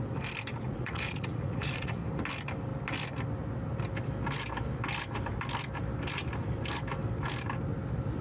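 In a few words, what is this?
ratchet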